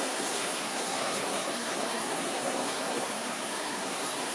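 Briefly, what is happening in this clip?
Steady rain falling against a window, an even rushing hiss with a few sharp ticks of drops.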